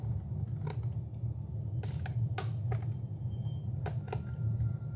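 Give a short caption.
Light clicks and rattles of a 2.5-inch laptop hard drive in its perforated metal caddy being worked loose and slid out of its bay in the plastic laptop base.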